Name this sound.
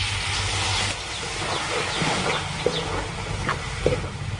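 rooster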